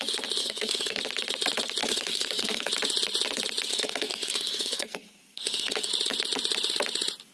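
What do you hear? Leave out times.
Rapid ticking of airsoft BBs striking a cardboard target in two long bursts from a 3D-printed airsoft electric gun.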